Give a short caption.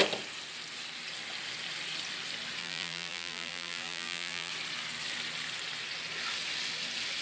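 Squash and shrimp sizzling in a nonstick wok, stirred with a wooden spoon.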